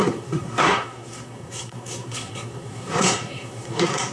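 Wooden level being handled and positioned on a miter saw's table: a few sharp knocks of wood against the saw and a brief scrape as it is slid into place.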